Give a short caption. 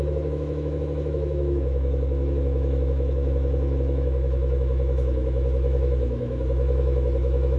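Nissan GT-R R35's twin-turbo 3.8-litre V6 idling through an ARMYTRIX full titanium exhaust after a cold start: a steady, deep drone whose pitch steps down a few times as the fast cold idle settles.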